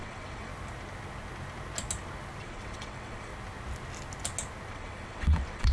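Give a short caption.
Scattered single clicks of a computer mouse over quiet room tone.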